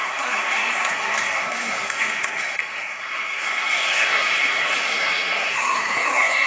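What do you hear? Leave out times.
An air horn sounding in groups of short, steady, single-pitch blasts.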